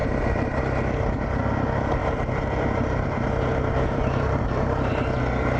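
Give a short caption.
Yamaha TW200's single-cylinder four-stroke engine running at a steady speed under way on a dirt trail, a loud, even engine note heard from on the bike.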